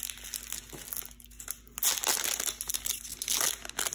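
Foil wrapper of a Pokémon TCG Celebrations booster pack being torn open and crinkled by hand, faint at first and crackling louder from about halfway through.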